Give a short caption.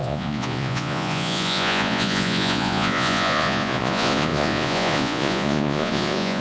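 Rally car engines revving hard, one car after another, the pitch climbing and dropping again and again as they brake, change gear and accelerate through bends. The first is a Renault Twingo rally car taking a hairpin.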